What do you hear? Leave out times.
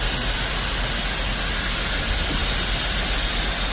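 Steady hiss, brightest in the high range.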